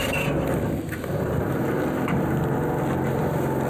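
Truck-mounted crane's hydraulic drive running steadily as it lifts a pallet of beehives, working a bit harder under the load of the hives. A short click about two seconds in.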